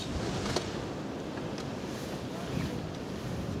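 Steady wind noise on the microphone over the rush of surf.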